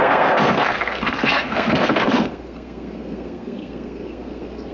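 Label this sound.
gunshot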